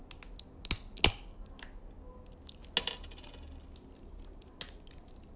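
Fingers tapping and handling small plastic objects right at the microphone: a series of sharp, irregular clicks and taps, the loudest about a second in and again at three seconds.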